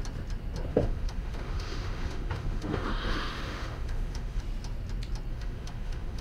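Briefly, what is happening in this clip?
A clock ticking steadily over a low room hum.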